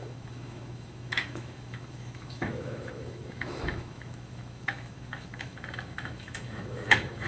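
Small dog eating breakfast from a bowl: irregular light clicks and crunches of food and teeth against the dish, with a sharper click about seven seconds in.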